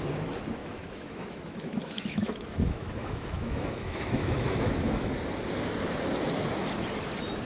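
Steady wind noise buffeting the microphone, with the sea washing below and a few faint clicks.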